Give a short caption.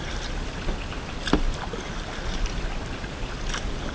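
Kayak paddle strokes in calm water.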